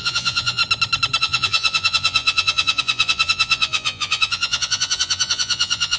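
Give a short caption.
Oriental dollarbird (tengkek buto) giving its long, rapid chattering call (ngekek panjang), kept up almost without a break.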